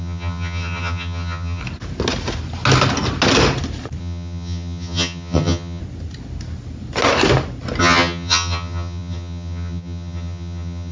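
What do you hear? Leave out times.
Hard plastic toy parts clicking and knocking as they are handled in a cardboard box, with a paper decal sheet rustling.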